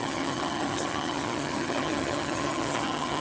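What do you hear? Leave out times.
Steady hiss and hum of background noise with faint voices, no single event standing out.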